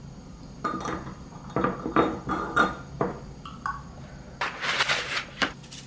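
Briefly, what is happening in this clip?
Scattered light knocks and clinks of household objects being handled and set down.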